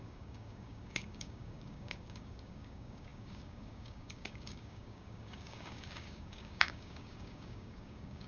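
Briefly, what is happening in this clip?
Scissors snipping through a clump of orchid roots, a scattering of sharp clicks.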